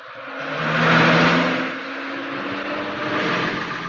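Lorry engine running as the loaded truck drives in and pulls up, its noise swelling to a peak about a second in, then settling to a steadier engine note.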